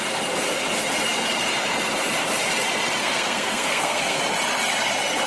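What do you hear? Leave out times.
A diesel-electric locomotive hauling a passenger train comes closer and passes.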